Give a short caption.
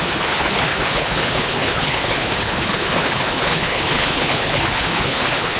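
Steady rush of water from a creek waterfall or rapids: an even hiss that does not change.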